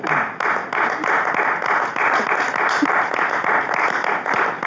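Applause from a small group of people clapping their hands, starting suddenly and going on steadily.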